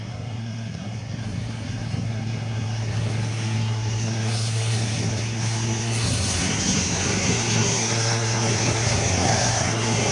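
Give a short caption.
D19E diesel-electric locomotive hauling a passenger train toward a level crossing.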